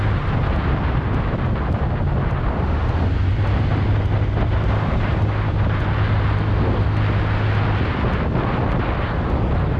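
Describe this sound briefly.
Yamaha Mio Sporty scooter's single-cylinder engine running steadily under way, with a constant low drone mixed with wind and road noise.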